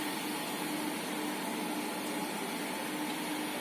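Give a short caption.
Jumbo bag filling machine under way.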